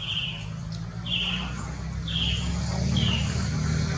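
An animal giving four short, high-pitched calls about a second apart, each dipping slightly in pitch.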